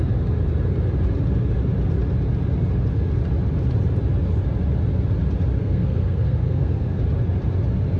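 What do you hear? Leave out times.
Jet airliner taking off, heard from inside the cabin: a loud, steady engine roar with a heavy low rumble through the takeoff roll and into the climb-out.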